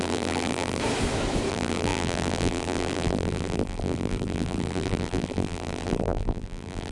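Loaded coal wagons rolling past close below: a steady rumble of wheels on rail, with sharp clicks as wheels pass over rail joints, more of them in the second half. Wind buffets the microphone throughout.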